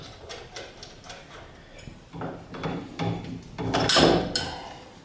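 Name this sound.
wrench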